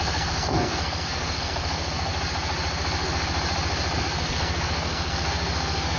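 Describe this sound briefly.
Sawmill band saw running and cutting lengthwise through a mahogany log: a steady low machine drone under a hissing cutting noise that grows and fades as the log is pushed through the blade.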